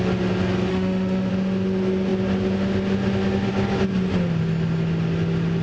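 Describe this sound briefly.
Opel Speedster's 2.2-litre four-cylinder engine at full throttle, heard from inside the cabin.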